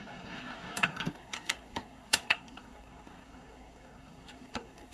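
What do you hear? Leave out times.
Automatic record player's tone-arm return mechanism cycling after a 78 rpm record ends: a string of mechanical clicks and clacks over a low motor hum as the arm lifts off the record and swings back.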